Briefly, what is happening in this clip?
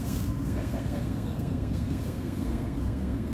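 Oslo Metro MX3000 train running, heard from inside the carriage.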